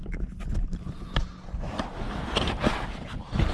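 Handling noise from a small action camera being gripped and repositioned: fingers rubbing over its body and microphone, with irregular knocks and bumps over a low rumble.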